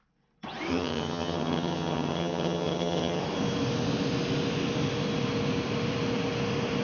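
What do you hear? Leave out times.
Hoover WindTunnel 12-amp upright vacuum cleaner running on carpet with a steady whining hum.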